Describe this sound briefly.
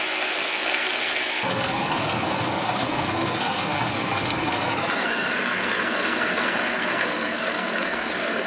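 Milling machine running.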